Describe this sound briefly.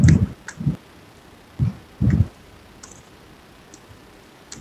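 Computer mouse clicking: several short, scattered clicks.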